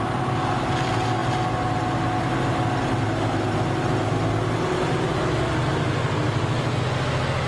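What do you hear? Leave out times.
Claas Jaguar self-propelled forage harvester running under load as it chops maize, a steady engine noise with a tractor's engine running alongside in the first part.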